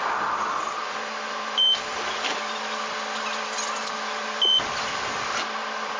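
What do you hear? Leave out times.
Sped-up sound of a KiHa 47 diesel railcar: running noise that settles into a steady engine hum as it stands at a station.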